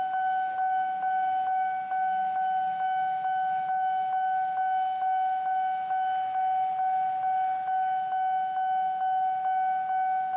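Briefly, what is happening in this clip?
Railway level-crossing warning alarm sounding a steady, high ringing tone that pulses regularly.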